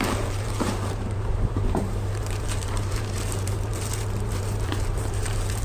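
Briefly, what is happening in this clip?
Plastic bubble wrap crinkling as a wrapped French press is lifted from its cardboard box and handled, with irregular sharp crackles.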